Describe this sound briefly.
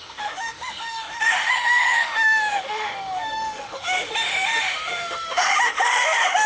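Gamefowl roosters crowing again and again: six loud crows close by, with fainter crowing from other birds in between. A steady low hum runs underneath.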